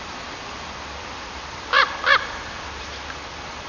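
A large black crow-family bird flying overhead gives two short calls, each rising and falling in pitch, about a third of a second apart and about two seconds in.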